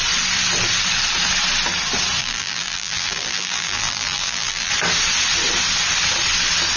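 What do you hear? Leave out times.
Sauce-coated chicken pieces, bell peppers and onions sizzling steadily in a black iron kadhai as a slotted metal spatula stirs them, with a few sharp clinks of the spatula against the pan.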